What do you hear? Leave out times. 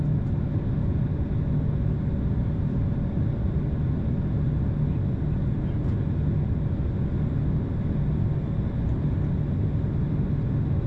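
Jet airliner's engines at taxi power heard from inside the cabin: a steady rumble with a constant mid-pitched tone running through it.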